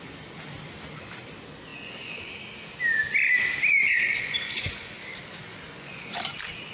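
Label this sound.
camera shutter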